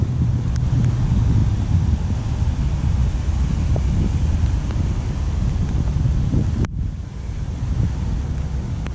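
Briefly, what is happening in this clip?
Steady low rumble of wind buffeting the microphone, mixed with road traffic in the background.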